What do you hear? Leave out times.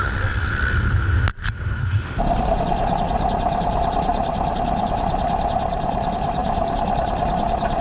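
Helicopter noise with wind rushing over the camera microphone: a steady high engine whine over loud wind.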